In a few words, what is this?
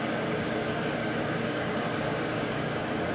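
room tone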